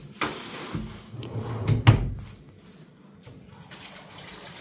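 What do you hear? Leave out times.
Kitchen drawer being opened and shut.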